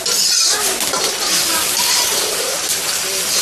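Long metal spatula stirring and scraping curry in an iron wok, with a few sharp knocks of metal against the pan, over the low sizzle of the simmering sauce.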